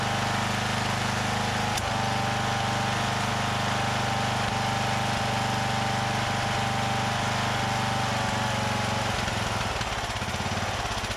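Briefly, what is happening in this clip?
Craftsman 20 hp lawn tractor engine running at a steady speed.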